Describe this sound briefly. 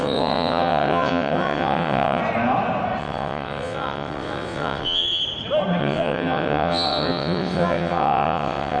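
Echoing wrestling-tournament hall full of overlapping voices talking and calling out.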